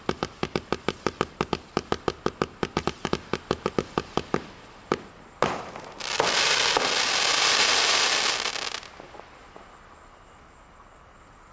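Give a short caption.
Winda "Wishing Star" multi-shot fireworks cake firing.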